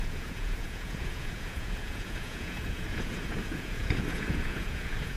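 Dog sled gliding over a packed snow trail behind a running dog team: a steady rushing hiss and low rumble from the runners on the snow.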